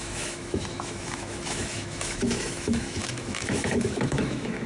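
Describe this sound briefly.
Tulle netting being peeled and pulled off a spray-painted canvas.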